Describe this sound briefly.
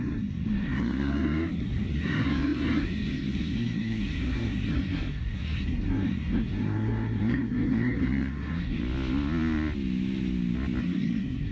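Motocross bike engine revving hard, its pitch climbing and dropping again and again as the rider accelerates, shifts and backs off the throttle around the track, heard from the rider's onboard camera.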